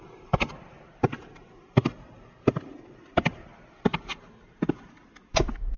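Sharp clicks or taps repeating at an even pace, about one every 0.7 seconds, several in quick pairs, with a louder burst of low noise shortly before the end.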